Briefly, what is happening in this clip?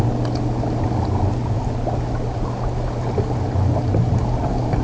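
Water lapping against the hull of a bass boat sitting on the lake, with a steady low hum underneath and a few faint ticks.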